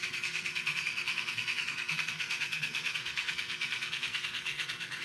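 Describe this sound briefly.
Bachmann Spectrum 4-8-2 Mountain model steam locomotive's onboard sound playing simulated steam running sounds while the train moves.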